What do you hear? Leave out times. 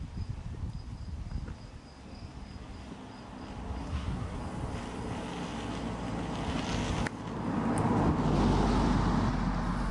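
A car drives past close by.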